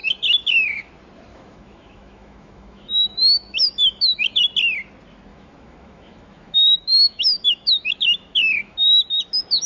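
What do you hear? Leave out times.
Oriental magpie-robin singing.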